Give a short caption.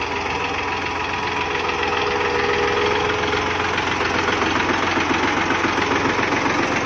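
Deutz-Fahr 3040E 40 HP tractor's diesel engine working under load as it tows a fully loaded trolley.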